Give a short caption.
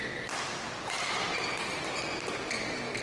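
Badminton rally.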